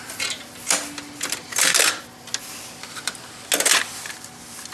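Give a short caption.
Sharp clicks and clunks of a Marantz 5220 cassette deck's transport keys and cassette door as the test cassette is taken out, flipped and put back in, a dozen or so separate knocks.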